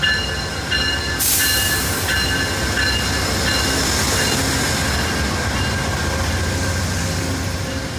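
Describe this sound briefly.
Amtrak P42DC diesel locomotive's bell ringing steadily as the train pulls into the platform.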